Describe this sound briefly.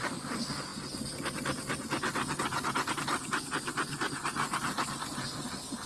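Handheld butane torch flame hissing steadily as it is passed over wet acrylic paint to pop air bubbles.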